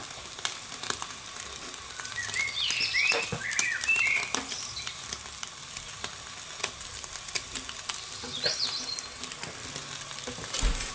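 Steady hiss with scattered small crackles from a pizza baking on a pizza stone under the Steak Burner XL's gas burner, its toppings sizzling. A few short bird chirps come in about two to four seconds in and again briefly near nine seconds, and there is a low thump near the end.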